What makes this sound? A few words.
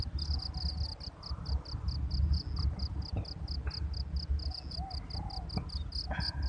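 insect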